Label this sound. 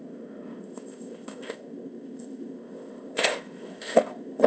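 cough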